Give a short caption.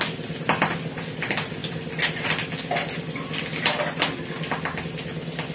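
Steel ladle clinking and scraping against a steel frying pan while stirring a tempering on a gas burner, with a faint sizzle of frying. Short metallic clicks come throughout, and the loudest clatter.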